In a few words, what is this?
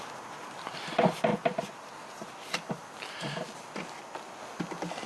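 plastic pipe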